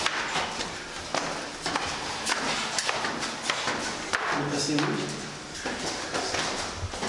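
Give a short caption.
Footsteps thudding on a stairway as several people climb, with short bursts of indistinct voices in between.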